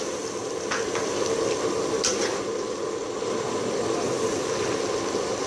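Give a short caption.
Food sizzling and bubbling in a steaming aluminium wok.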